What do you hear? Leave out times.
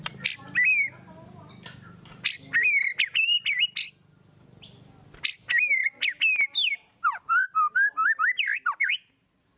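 White-rumped shama singing loudly in bursts: quick whistled notes that glide up and down, mixed with rapid-fire chattering trills, with short pauses between phrases.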